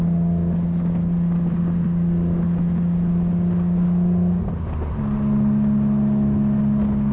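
BMW E30 320i's M20B20 2.0-litre straight-six running through a Scorpion exhaust at a steady cruise on the road. The note dips briefly about four and a half seconds in, then settles steady at a higher pitch.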